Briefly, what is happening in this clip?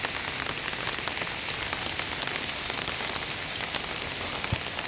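Steady spring rain falling as an even hiss, with scattered sharp taps of raindrops striking an umbrella overhead.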